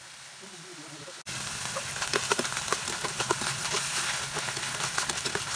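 Ground pork with onion and garlic sizzling as it is sautéed in a pot, a metal spoon stirring and scraping it. The sizzle is soft at first and jumps much louder about a second in, with many small clicks from the spoon against the pot.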